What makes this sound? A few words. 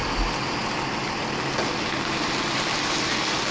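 truck engine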